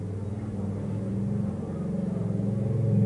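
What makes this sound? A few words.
hum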